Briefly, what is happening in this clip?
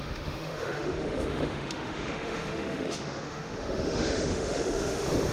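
Sea water sloshing and surf breaking close to the microphone, with wind buffeting the microphone.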